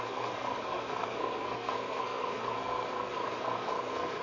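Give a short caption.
An electric machine runs steadily with a mains hum and a fast, even pulsing whir.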